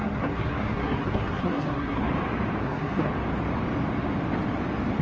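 Steady low rumble of outdoor background noise, with no single sound standing out.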